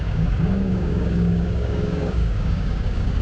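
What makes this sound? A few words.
bus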